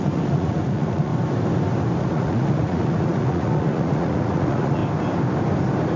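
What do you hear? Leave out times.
Steady in-flight cabin noise of a passenger airliner: a loud, even low rush of engines and air, with a faint steady hum of tones in it that fades later on.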